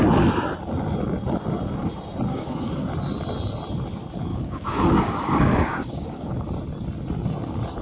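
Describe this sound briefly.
Motorcycle engines running close by as riders follow racing bullock carts over a dirt track.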